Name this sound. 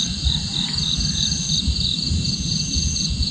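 insects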